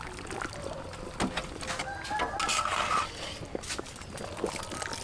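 Chickens clucking in the background, with a few sharp metallic clinks of a mesh strainer and tongs against the pot as boiled pork is lifted out.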